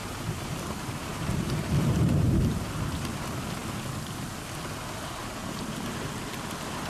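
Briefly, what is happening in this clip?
Heavy rain falling steadily through a thunderstorm.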